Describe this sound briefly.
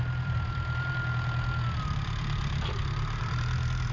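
Farm tractor's diesel engine running under work as it pushes burnt brush into a pile with its box, with a steady high whine held over the low engine note.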